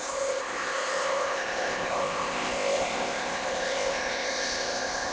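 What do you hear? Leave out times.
Car driving slowly through city streets, heard from an open window: road and traffic noise with wind on the microphone.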